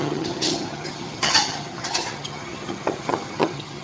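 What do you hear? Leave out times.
Chopsticks clinking and scraping against a ceramic noodle bowl.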